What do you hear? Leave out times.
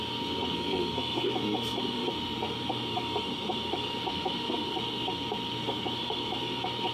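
Steady hum and hiss of room and recording noise with a thin steady high tone.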